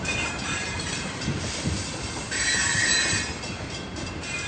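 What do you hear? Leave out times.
Freight train's tank cars rolling by on the rails, a steady rumble of wheels on track with brief high-pitched wheel squeals several times.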